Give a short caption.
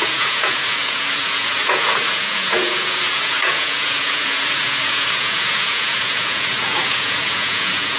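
Burger patties sizzling on a hot Blackstone 36-inch steel griddle, a steady hiss.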